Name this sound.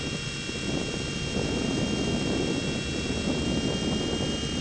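RC helicopter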